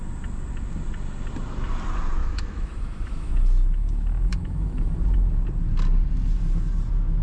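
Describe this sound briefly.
Mazda ND Roadster on the move, heard from the driver's seat: a steady low rumble of engine and road noise.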